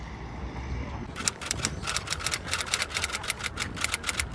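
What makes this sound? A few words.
clicking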